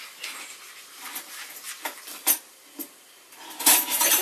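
Spoon stirring and scraping frosting in a paper bowl: soft, irregular scrapes and clicks, with a louder rustling stretch near the end.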